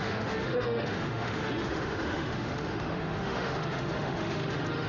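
Steady low hum of vehicle engines running, with no sudden sounds.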